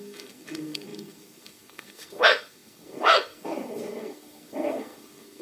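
Four-week-old puppies barking: two loud, sharp barks near the middle, with a few softer barks and yaps around them.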